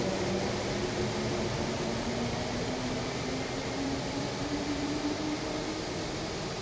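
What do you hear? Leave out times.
Taiwan Railways EMU400 electric multiple unit departing, its traction motor whine rising in pitch as it accelerates away and slowly fading, over the steady rumble and hiss of the underground station.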